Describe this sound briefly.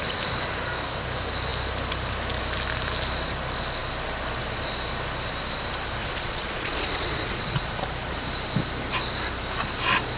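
A steady, high-pitched insect chorus that never lets up, with a few faint clicks scattered through it.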